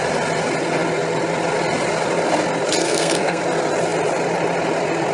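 A vehicle engine running steadily at low revs, with a brief hiss about two and a half seconds in.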